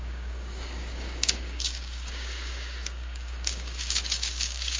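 A few faint clicks. Then, from about three and a half seconds in, a clear plastic bag crinkling and crackling as it is handled, over a steady low hum.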